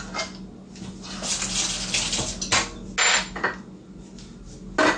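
Kitchen clatter: a short rushing hiss, then a few sharp clinks and knocks of dishes and utensils. The loudest comes about three seconds in, and two more come near the end.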